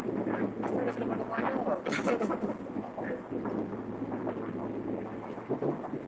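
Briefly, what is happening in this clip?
Twin-turbo V6 of a Mitsubishi 3000GT VR-4 with upgraded 19T turbos, heard from inside the cabin at freeway speed.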